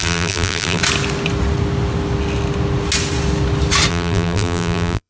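Scattered sharp clicks of keys pressed on a handheld LS ACB OCR tester, over a steady low hum and rumble; all sound cuts off abruptly near the end.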